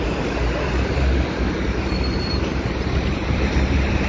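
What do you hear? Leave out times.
Road traffic going by: cars and a truck passing on the asphalt.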